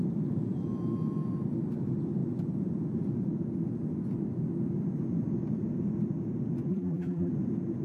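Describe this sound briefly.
Jet airliner cabin noise while climbing after takeoff: a steady roar of the engines and airflow, deepest in the low range, heard from a seat over the wing.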